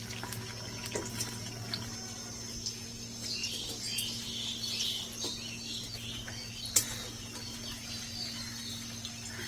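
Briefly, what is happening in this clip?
Paneer cubes frying in hot mustard oil in a kadai over a low flame.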